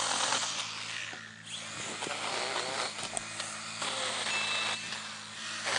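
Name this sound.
pruning saw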